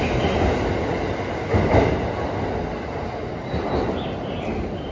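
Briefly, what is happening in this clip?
Yamanote Line E235-series commuter train pulling out of the platform, rumbling past and fading as it draws away.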